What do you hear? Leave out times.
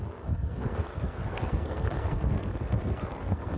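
Wind buffeting the microphone of a moving vehicle, with road noise underneath.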